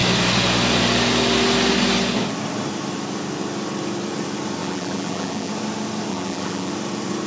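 Steady hum of a running machine motor, with a hiss above it; about two and a half seconds in it drops to a quieter, lower hum.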